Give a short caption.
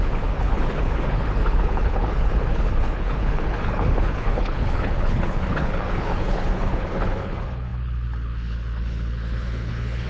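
Jeep Wrangler driving up a gravel mountain track: a steady engine note under crackly tyre-on-gravel and wind noise.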